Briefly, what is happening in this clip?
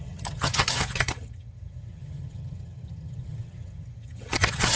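Car tyre rolling over a row of wrapped hard-candy lollipops.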